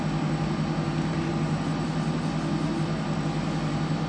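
A steady low hum over a faint hiss, without change in pitch or level.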